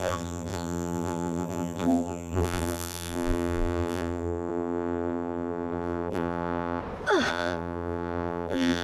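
A brief whooshing rush about two and a half seconds in, then two short vocal sounds near the end, the first gliding down in pitch: a woman's effort sounds as she reaches up and hangs from a pull-up bar.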